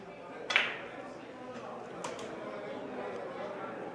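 Low murmur of voices in a billiards hall, with one loud, sharp click that rings briefly about three-quarters of a second in and two fainter clicks a little past the middle.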